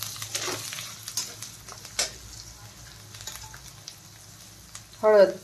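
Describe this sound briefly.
Chopped onion and coriander frying in oil in a stainless-steel kadhai, stirred with a steel spatula.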